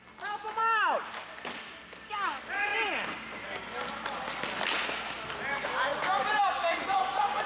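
Spectators at a ball hockey game shouting, in short calls that fall in pitch, over the general noise of the rink. There is a single sharp crack about five seconds in.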